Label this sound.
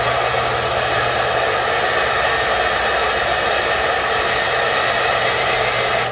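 shop machinery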